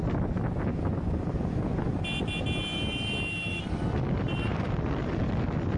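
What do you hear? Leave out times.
Engine and wind rush of a moving road vehicle.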